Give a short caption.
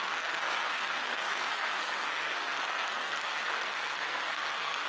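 Steady rush of wind and propeller noise from a HobbyZone Super Cub RC plane's electric motor in cruising flight, picked up by its onboard camera.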